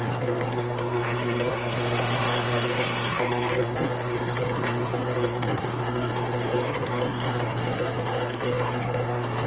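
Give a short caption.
Bench drill press motor running with a steady hum while its twist bit cuts holes through aluminium plate, the cutting heard as several short stretches of hiss.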